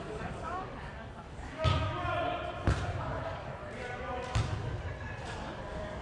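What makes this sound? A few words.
volleyball rally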